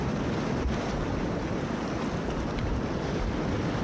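Fast whitewater river rushing steadily around a kayak in choppy waves, with wind buffeting the microphone. A single low thump about a second in.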